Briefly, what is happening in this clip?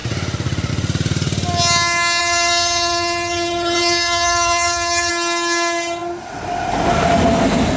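Passenger train coaches rumbling past and fading away.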